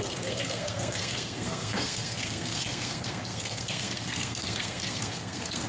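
Tap water running steadily into a stainless steel sink, splashing irregularly over hands and forearms as soap lather is rinsed off.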